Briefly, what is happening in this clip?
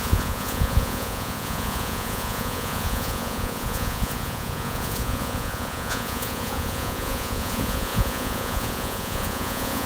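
Honey bees buzzing as they fly in and out of a hive entrance: a faint, steady hum of many wings.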